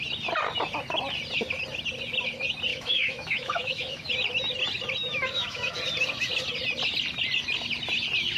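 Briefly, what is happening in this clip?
Many chicks peeping nonstop in quick, high cheeps, with hens clucking now and then.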